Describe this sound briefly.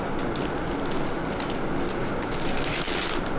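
Newspaper pages rustling and crinkling in someone's hands, with a few sharp crackles.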